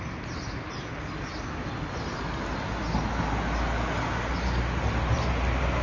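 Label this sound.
kittens eating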